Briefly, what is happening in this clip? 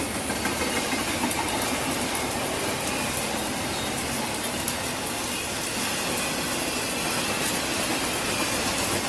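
Intermodal freight cars rolling past: container well cars and trailer flatcars, with a steady, continuous wheel-on-rail rumble.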